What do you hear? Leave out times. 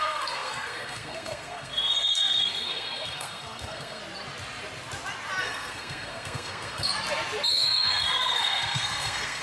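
Indoor volleyball game: athletic shoes squeak briefly on the court floor several times, with a few sharp ball smacks, over a constant murmur of spectators' voices.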